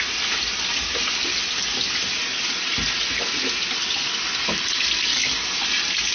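Water running steadily from a tap into a sink, with small splashes as a hand is rinsed under the stream.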